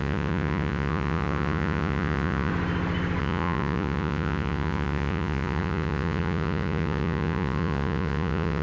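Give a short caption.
Steady low machine hum, even and unchanging throughout.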